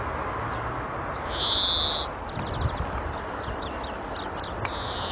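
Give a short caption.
European greenfinch singing.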